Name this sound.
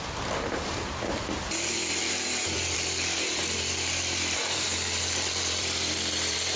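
carving tool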